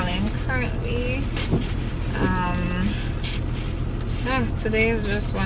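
Steady low hum inside a car cabin, with a woman's voice in short bursts over it and one drawn-out vocal sound near the middle.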